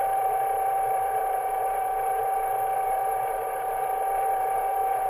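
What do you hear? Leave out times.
Quadcopter's electric motors and propellers whining, heard close from the drone's own camera.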